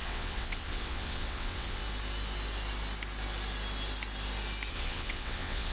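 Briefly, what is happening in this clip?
Steady background hum and hiss with a strong low drone, plus faint ticks at an even pace.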